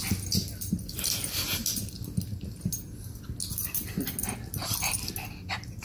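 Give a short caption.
Two small dogs, a chihuahua-pug mix (chug) and a chihuahua, play-fighting: a continuous, irregular run of short growls and breathy noises, with sharp little clicks among them.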